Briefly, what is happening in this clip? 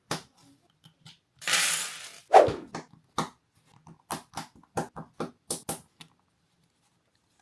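LEGO bricks clicking and rattling as pieces are handled and snapped together, in irregular clusters of sharp clicks with short pauses.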